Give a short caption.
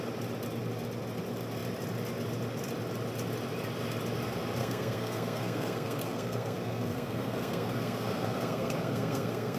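Steady low hum and hiss of an indoor room, with a few faint ticks.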